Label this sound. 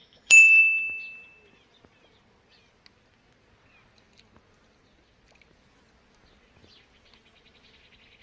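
insect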